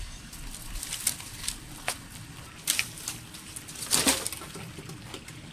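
Dry sticks and twigs clattering and snapping as a bundle of firewood is gathered and pushed into a clay tandoor oven: a string of sharp cracks, the loudest a crunchy rustle a little past the middle.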